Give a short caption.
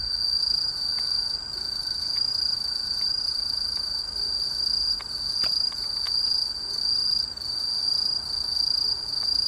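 Crickets trilling in a steady, unbroken high-pitched chorus.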